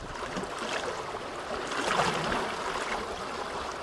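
Fast river water rushing and splashing over a small drop: a steady rushing noise that swells slightly about halfway through.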